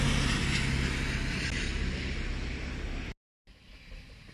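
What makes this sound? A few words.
rail vehicle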